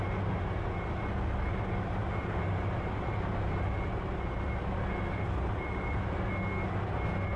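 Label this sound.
reverse alarm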